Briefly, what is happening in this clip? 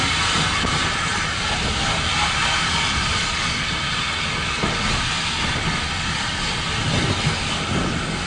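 Steam train: a steady hiss over a low rumble.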